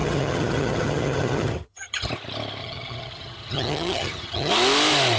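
Yamaha FZ-09's three-cylinder engine pulling steadily under way with wind rush, cut off abruptly about one and a half seconds in. After a brief gap the engine idles and is revved twice, pitch rising and falling each time, the second rev longer and louder.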